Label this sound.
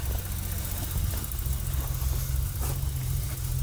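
car engine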